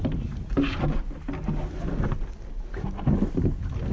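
Paddleboard being handled beside a wooden dock: scattered knocks and scrapes, over a steady low rumble of wind on the microphone.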